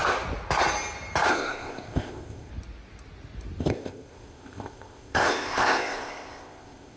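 Gunshots: a string of about five about half a second apart, each with a ringing tail, then one sharp metallic click about three and a half seconds in, and two more shots close together near the end.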